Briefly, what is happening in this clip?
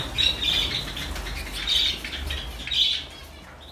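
Small cage birds chirping.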